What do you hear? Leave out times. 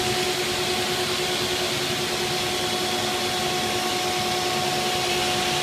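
A MultiCam 3000-series CNC router cutting vinyl-overlaid aluminium sheet: the spindle runs with a steady whine over the rush of the dust-collection suction. The sound stays even throughout.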